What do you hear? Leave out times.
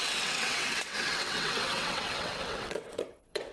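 Electric food processor running steadily, chopping bell peppers, onion, garlic and cilantro into sofrito.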